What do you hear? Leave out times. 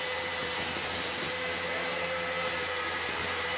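Plunge track saw running along its guide rail, making a shallow scoring cut through a wooden cabinet face. It runs steadily.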